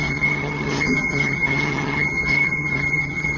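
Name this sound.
warning beeper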